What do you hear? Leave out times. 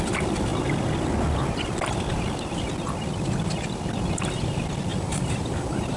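Kayak paddling in sped-up playback: water sloshing and splashing against the paddle and hull over a steady low rumble, with scattered small clicks and drips.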